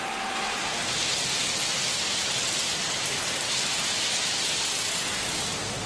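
Steady, loud noise of a railway track-laying machine at work, with a rushing hiss from about a second in to past the middle as crushed-stone ballast pours from its chute onto the sleepers.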